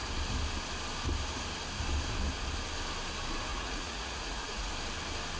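Steady rushing of the FlowRider sheet-wave machine's pumped water sheet pouring up the ride surface, with a low rumble underneath and a brief thump about half a second in.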